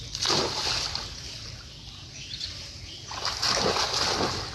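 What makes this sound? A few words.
leaves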